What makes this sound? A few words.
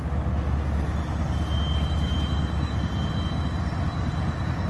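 diesel locomotive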